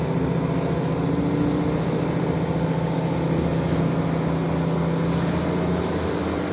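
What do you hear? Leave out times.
Diesel railcar of a KiHa 40 and KiHa 150 local train running at low speed, heard from inside the cabin: a steady engine hum over wheel-on-rail rumble.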